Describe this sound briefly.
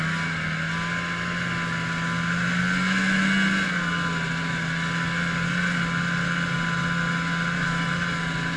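1980 Arctic Cat Panther 440 fan-cooled snowmobile's two-stroke engine running under way.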